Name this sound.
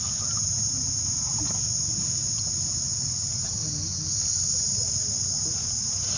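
insects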